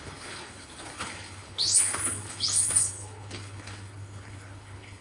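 Two short, high-pitched squeaks from a pet macaque about two and three seconds in, each rising quickly and then levelling off. Faint clicks and rustles sit beneath them.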